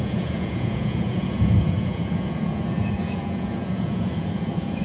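Elizabeth line Class 345 electric multiple unit moving slowly along the platform, a steady low rumble with a brief louder bump a little under two seconds in.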